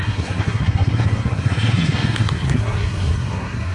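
Low, steady engine rumble with a pulsing beat, with three short sharp metallic clicks about two and a half seconds in.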